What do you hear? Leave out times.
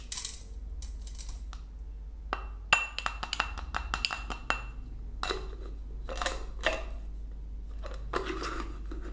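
A glass blender jar and its plastic blade base being unscrewed and emptied into a stainless steel bowl: irregular clinks, knocks and scraping.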